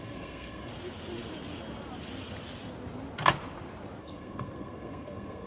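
Outdoor street ambience: a steady wash of background noise with faint distant voices, broken by one sharp knock about three and a half seconds in, the loudest sound.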